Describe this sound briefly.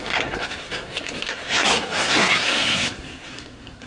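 Cardboard box being unpacked: the cardboard flaps rustle and styrofoam packing blocks scrape and rub as they are lifted out, in irregular bursts.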